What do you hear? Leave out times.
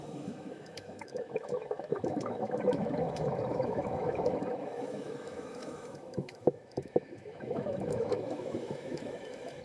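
Scuba diver breathing on a regulator underwater.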